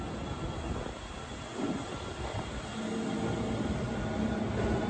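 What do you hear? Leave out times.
Osaka Metro 20 series electric train running.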